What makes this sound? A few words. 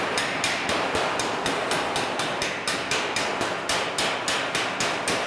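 slapper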